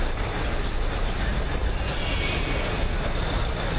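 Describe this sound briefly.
Steady low rumble of a passing vehicle.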